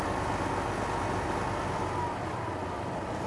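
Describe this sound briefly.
Interior sound of an MCI D4000 coach's Detroit Diesel Series 60 engine and Allison B500 drivetrain.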